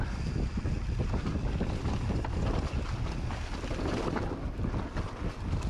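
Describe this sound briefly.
Mountain bike riding fast down a dirt trail: steady wind rushing over the microphone with tyre roar, and frequent small clatters and knocks from the bike over rough ground.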